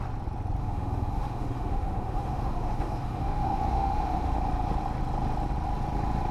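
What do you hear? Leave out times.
Royal Enfield Himalayan motorcycle under way, its engine running steadily at an even pitch.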